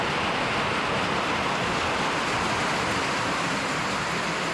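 Heavy rain pouring down onto a corrugated metal roof overhead, a steady, loud hiss that does not let up.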